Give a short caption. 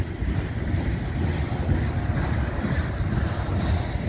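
Freight cars of a passing manifest train, centerbeam flatcars loaded with lumber, rolling by at close range: a steady low rumble of wheels on rail with scattered clicks.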